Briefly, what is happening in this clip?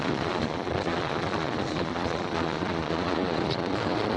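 Passenger express train running at speed.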